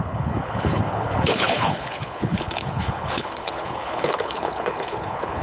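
A single shot from a Blaser F16 over-and-under shotgun fired at a going-away clay, about a second in. Near the end, clicks of the gun being broken open.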